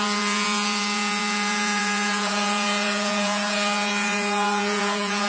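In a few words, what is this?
orbital sander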